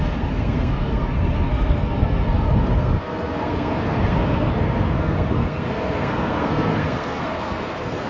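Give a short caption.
Airbus A330-300's Rolls-Royce Trent 700 turbofans at takeoff thrust as the airliner lifts off and climbs away.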